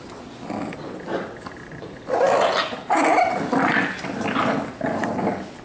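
English bulldog puppies play-growling and barking while they wrestle: a run of short, loud calls starting about two seconds in.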